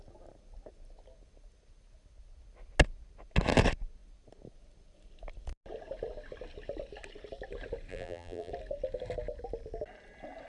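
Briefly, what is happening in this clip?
Water heard through a submerged action camera: muffled bubbling and gurgling that comes and goes, with a few sharp knocks.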